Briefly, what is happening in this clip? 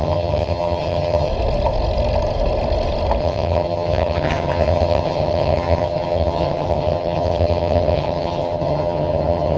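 Steady wind and riding noise on a bicycle-mounted camera's microphone as the bike rolls along city streets.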